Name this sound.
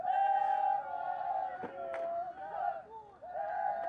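cheering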